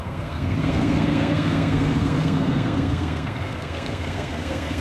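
V8 engine of a 1967 Shelby GT500 'Eleanor' fastback Mustang running as the car drives by, its note swelling about a second in and easing a little after about three seconds.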